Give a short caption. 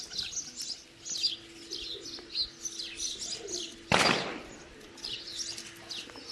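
Domestic pigeons cooing in a run of low coos, with many small birds chirping quickly and constantly over them and a steady low hum underneath.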